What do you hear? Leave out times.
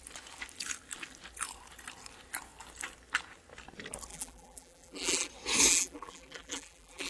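Close-miked chewing of a dumpling and cold noodles, with small wet mouth clicks throughout.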